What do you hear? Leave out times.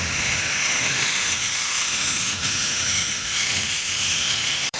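Battery-powered TOMY Trackmaster toy trains running along plastic track, their motors and wheels making a steady noise that changes abruptly several times.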